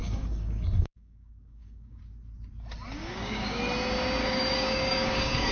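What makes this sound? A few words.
vacuum cleaner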